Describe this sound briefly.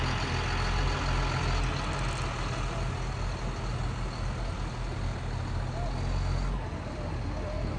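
A heavy military cargo truck's diesel engine running low and steady as it rolls slowly past, with people talking in the background.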